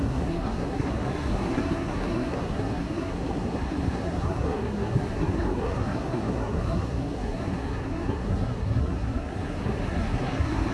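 Sea surf breaking and washing up a sandy beach, a steady rushing sound that swells slightly as a larger wave comes in.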